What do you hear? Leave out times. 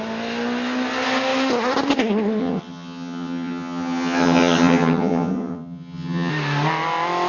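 Rally cars' engines at hard throttle, several passes one after another, the engine note climbing as each car accelerates. The sound cuts off abruptly between passes.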